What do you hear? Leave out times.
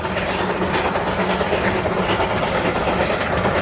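Narrow-gauge train running on the Welsh Highland Railway, a steady rumble with the wheels clicking over the rail joints.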